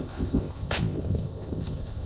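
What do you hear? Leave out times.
Sound-board combat lightsabers humming and swinging, with several sharp clashes scattered through the bout, echoing off bare concrete walls.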